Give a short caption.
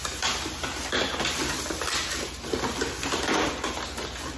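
Handling and rummaging noise close to the microphone: irregular light knocks, taps and rustles as someone searches for a hair comb, with fabric brushing near the phone.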